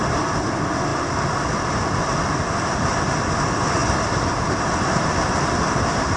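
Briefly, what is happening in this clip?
Steady motorcycle engine noise, a dense even running sound with no clear revs or breaks.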